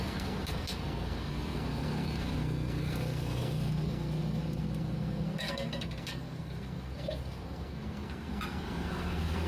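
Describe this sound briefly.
Martabak frying in oil on a large flat iron griddle: the oil sizzles while metal spatulas scrape and tap against the pan.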